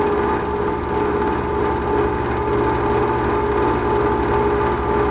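Steady machine hum and hiss with two constant whining tones, unchanging throughout.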